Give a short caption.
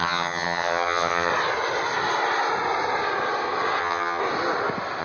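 Radio-controlled model jet taking off and climbing away.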